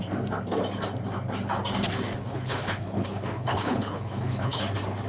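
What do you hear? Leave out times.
LG F1409TDS6 direct-drive front-loading washing machine running a wash cycle.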